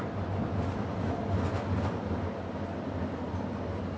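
Restored mid-1900s streetcar rolling along its rails, heard from inside the car as a steady low rumble, with a few light clicks about one and a half to two seconds in.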